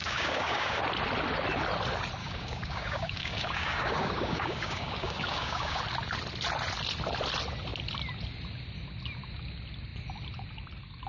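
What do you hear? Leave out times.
Shallow pond water splashing and sloshing as a hand-held scoop net is swept through it and a person wades in rubber boots, in several uneven surges.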